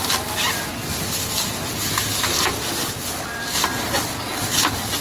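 Knife slicing through lettuce and tapping down on a plastic cutting board: a handful of sharp, irregular taps, the loudest about two and a half seconds in and again near the end, over a steady low hum.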